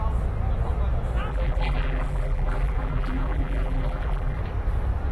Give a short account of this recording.
迷宮花園, Traffic Sound, Binaural recordings, Zoom H4n+ Soundman OKM II